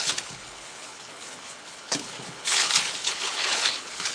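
Flower stems and leaves rustling as they are handled and drawn out of a vase, with a light knock about two seconds in followed by a longer rustle.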